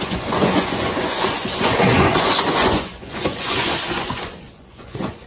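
Plastic bag rustling and crinkling as a wrapped part is pulled out of a box's styrofoam packaging. The rustling comes in uneven waves and stops about a second before the end.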